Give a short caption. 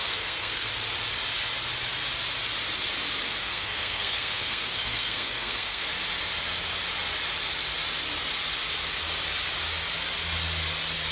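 Air-atomising gravity-feed spray gun hissing steadily as it sprays clear coat onto a painted fender.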